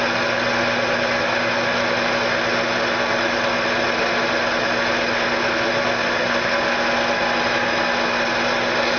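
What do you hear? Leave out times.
Grizzly G4003G gear-head lathe running steadily with a whine of several held tones, its spindle turning a metal bolt blank while a turning tool cuts the shank down to a shoulder.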